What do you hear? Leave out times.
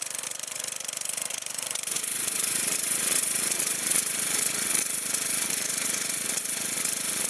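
A Lawn Chief riding mower's 11 hp Briggs & Stratton flathead single-cylinder engine running steadily just after its first cold start of the year, still not running smoothly.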